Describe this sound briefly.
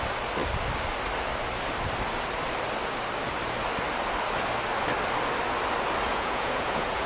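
A river's water rushing steadily, slowly growing louder, with a few faint clicks.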